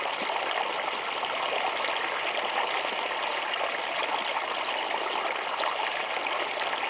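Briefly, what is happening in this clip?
Small woodland stream pouring over a low step between stones, a steady, even rush of running water.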